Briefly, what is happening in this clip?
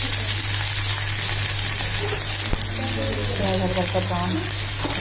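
Chopped onions sizzling as they fry in hot oil with cumin in a pan.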